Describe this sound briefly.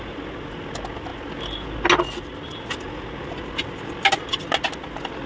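Scattered small clicks and knocks of the plastic ink tank unit and its ink tubes being handled.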